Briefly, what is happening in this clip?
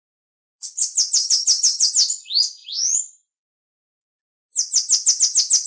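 Bananaquit (Coereba flaveola) singing.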